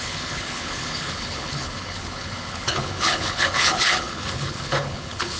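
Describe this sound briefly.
Smashed sausage patties sizzling steadily on a Blackstone griddle's steel top.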